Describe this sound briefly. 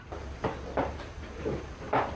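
A handheld power tool cutting through a screw whose head is stripped: two short blips.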